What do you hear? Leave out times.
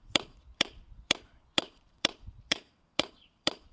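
Hammer striking a hand-held rock drill, chiselling a bolt hole into concrete by hand.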